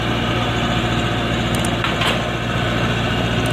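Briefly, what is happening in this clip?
Diesel engine of a Chiến Thắng light truck running steadily under heavy load as it crawls up a steep dirt slope carrying a long load of acacia poles.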